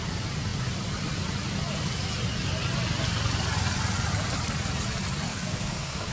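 Steady outdoor background noise: a low rumble of road traffic with an even hiss above it.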